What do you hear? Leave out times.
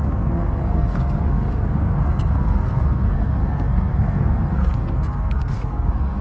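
Steady low rumble of vehicle engines, with a few light clicks.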